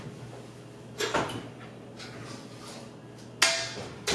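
Oven door being opened and a metal baking sheet pulled out off the oven rack: a clunk about a second in, then two louder metallic scrapes and clatters near the end, the first with a brief ring.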